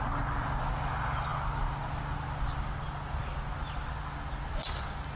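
A golf club striking a teed ball: one sharp crack about four and a half seconds in, over a faint steady outdoor background.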